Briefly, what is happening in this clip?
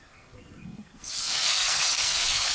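Catfish frying in hot oil in a wok.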